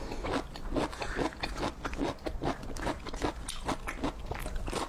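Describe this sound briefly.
Close-miked biting and chewing of cooked bamboo shoots: a dense, steady run of crisp crunchy clicks.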